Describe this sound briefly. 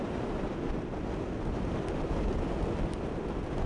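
Heavy wind buffeting on the microphone of a camera riding on a moving motorcycle: a steady, dense low rumble with road and vehicle noise underneath.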